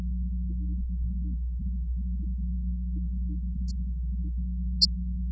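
A steady low hum, with a brief faint tick near the end.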